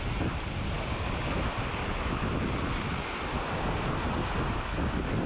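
Wind buffeting the microphone in a loud, fluttering rumble, over the steady hiss of small waves washing up on the sand.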